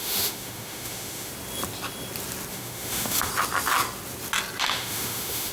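A knife cutting a small tomato in half on a cutting board: faint handling sounds, then a few short clicks and taps of the blade and the halves against the board about two and a half to four and a half seconds in.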